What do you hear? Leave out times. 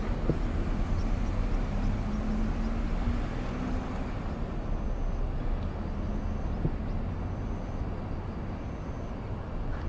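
Outdoor traffic ambience: a passing vehicle's noise.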